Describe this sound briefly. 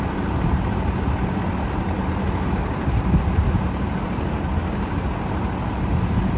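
Garbage truck's diesel engine running at raised speed.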